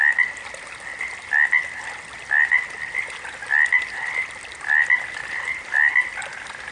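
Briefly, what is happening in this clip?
Frogs calling.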